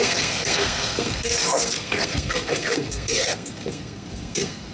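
Chopped tomatoes being stirred in a metal kadai with a plastic spatula, scraping and knocking against the pan. Under it the tomatoes sizzle as they fry in the masala, the sizzle dying down after a couple of seconds.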